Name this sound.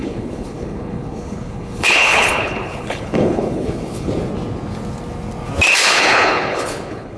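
baseball bat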